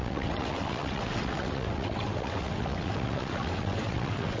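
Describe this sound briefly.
A kayak under way: water rushing and splashing off the hull and stern wake, with wind buffeting the microphone and a steady low hum underneath.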